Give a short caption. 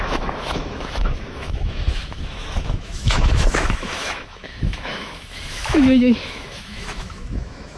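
Footsteps and rustling through tall grass, with irregular knocks and scrapes from a camera carried low in the grass.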